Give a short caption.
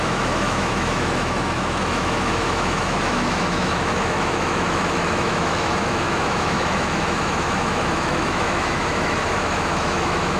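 A crane engine running steadily under load as it hoists a wrecked car on its chain.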